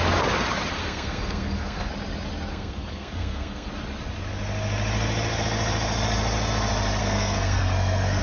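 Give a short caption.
A four-wheel drive's engine idling, heard from just outside the vehicle.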